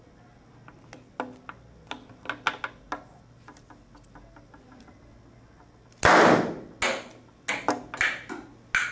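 Film canister exploding with one loud, sharp bang about six seconds in. Light clicks and taps come before it, and a run of shorter sharp knocks follows.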